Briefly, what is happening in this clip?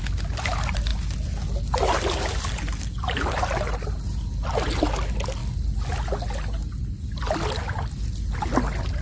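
Shallow water splashing and trickling as someone wades through it.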